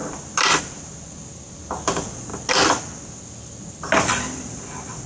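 Three short clicks with smaller ones between, a second or two apart, from the plastic dipstick cap being worked in the oil-fill tube of a Briggs & Stratton 6.5 HP lawn mower engine while the oil level is checked.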